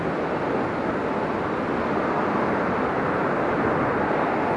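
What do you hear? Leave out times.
Steady rushing noise of wind and rough sea, with no distinct events.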